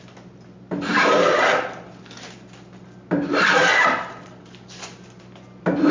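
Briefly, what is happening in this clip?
Vintage Stanley No. 3 corrugated-bottom bench plane cutting shavings along the edge of a board in a vise.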